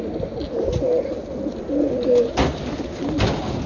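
A loft full of domestic pigeons, mostly white homing pigeons, cooing together, many overlapping low wavering coos, with a couple of brief sharp clatters partway through.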